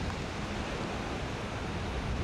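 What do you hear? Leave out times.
Wind buffeting the camera's microphone: a steady rushing noise with an uneven low rumble.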